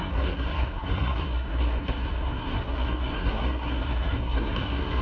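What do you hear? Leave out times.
Motorcycle running on the road, its engine note mixed with heavy low wind rumble on the microphone.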